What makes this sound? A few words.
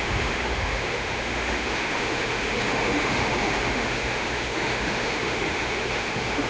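river current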